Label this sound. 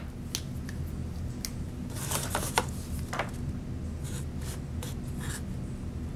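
marker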